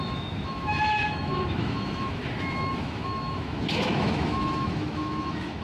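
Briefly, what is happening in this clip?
Freight train of autorack cars rolling past with a steady rumble and wheel clatter.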